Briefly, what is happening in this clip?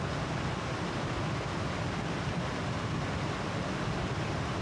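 Small creek cascade pouring steadily into a shallow pool, an even, unbroken water noise.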